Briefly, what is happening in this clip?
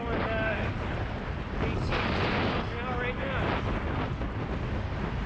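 Wind rushing over a GoPro's microphone on a moving bicycle, a loud, steady low rumble, with tyre noise on asphalt mixed in.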